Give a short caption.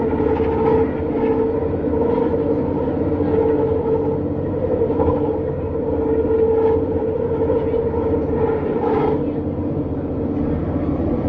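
SkyTrain car running along its elevated guideway, heard from inside the car: a steady hum of the linear induction motor with two held tones over the rumble of the wheels on the rails.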